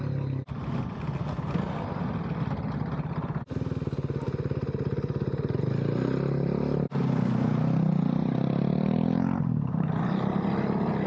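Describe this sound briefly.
Motorcycle engine running while riding.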